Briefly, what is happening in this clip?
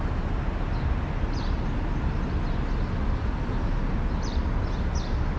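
Steady outdoor street ambience: a low rumble of road traffic and wind, with short high chirps scattered through it.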